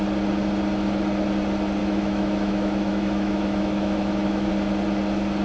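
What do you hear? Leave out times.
Steady low machine hum with a few held tones and faint hiss, unchanging throughout.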